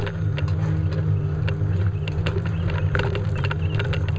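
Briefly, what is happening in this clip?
Riding noise from an e-bike: a steady low rumble with frequent rattles and knocks over rough, cracked pavement.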